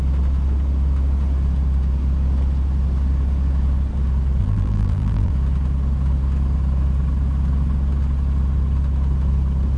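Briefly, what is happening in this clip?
Cessna Grand Caravan's single Pratt & Whitney PT6A turboprop engine and propeller running during taxi, a steady deep drone.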